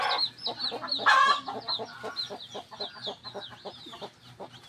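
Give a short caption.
Philippine native chickens.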